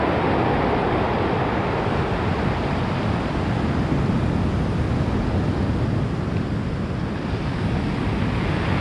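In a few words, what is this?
ocean surf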